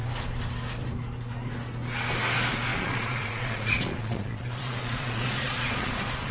Garage Door Opening & Closing
Recorded with Zoom H6 inside a garage.
closed, door, garage, mechanical, metal, shut, sliding